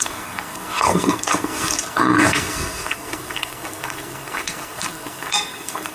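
A person eating: chewing and mouth noises with two short vocal sounds about one and two seconds in, then a few light clicks of a black plastic fork against a ceramic plate.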